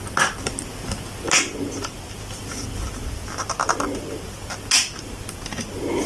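The PinePhone's plastic back cover being pried off: its clips come loose with three sharp snaps, about a second apart and then one more a few seconds later, with faint handling of the phone in between.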